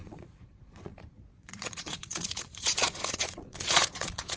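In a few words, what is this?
card pack wrapper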